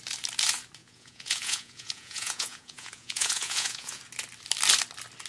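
Small clear plastic bags of diamond painting drills crinkling and rustling as a strip of them is handled and flipped through, in irregular bursts, the loudest about four and a half seconds in.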